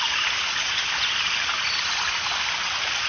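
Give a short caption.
Running water trickling steadily.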